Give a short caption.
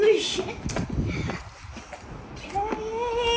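A young child's voice in drawn-out, wavering high-pitched calls, a few at a time with short gaps between.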